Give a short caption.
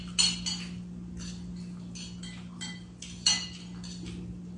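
Spoons clinking and scraping against bowls as two people eat, a string of short irregular clinks, over a steady low hum.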